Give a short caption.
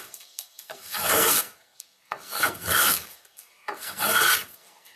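Block plane blade rubbed back and forth by hand on fine sandpaper during sharpening.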